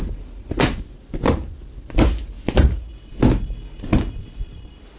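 Upholstered fabric sofa being beaten to knock the dust out: seven dull thumps at an even pace, about one and a half a second.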